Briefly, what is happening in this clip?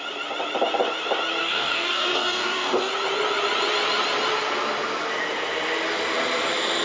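Class 350 Desiro electric multiple unit passing close by, its traction motor whine rising slowly in pitch over the rail noise.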